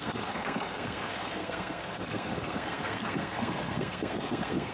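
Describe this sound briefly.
Wind and water sounds aboard a small fishing boat at sea.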